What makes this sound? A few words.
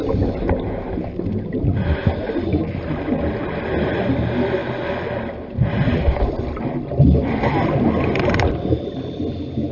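scuba bubbles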